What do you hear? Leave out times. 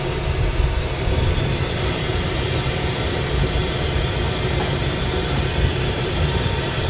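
Glassworking bench torch burning steadily: a low, rumbling flame roar with a hiss.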